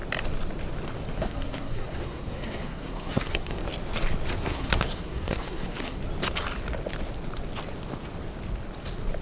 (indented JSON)
{
  "title": "Near Portesham, Dorset, UK - Squelchy Twigs",
  "date": "2013-10-05 13:00:00",
  "description": "SDRLP funded by Heritage Lottery Fund",
  "latitude": "50.67",
  "longitude": "-2.58",
  "altitude": "105",
  "timezone": "Europe/London"
}